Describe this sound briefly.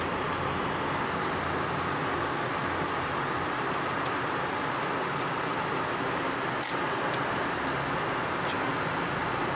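Steady road and engine noise heard inside a moving car's cabin.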